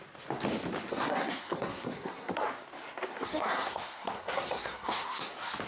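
A large sheet of carbon-fiber vinyl wrap film, with its backing still on, crinkling and rustling with many sharp crackles as it is handled and laid over a car's hood.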